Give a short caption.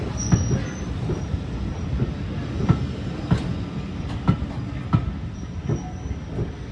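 BR Standard Class 4 2-6-4 tank steam locomotive 80151 arriving with a hiss of steam.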